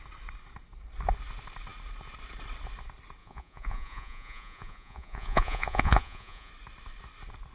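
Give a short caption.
Skis hissing and scraping over snow during a downhill run, with wind buffeting the camera microphone.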